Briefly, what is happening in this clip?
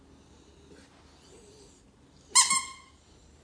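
Squeaky plush hedgehog dog toy squeaking.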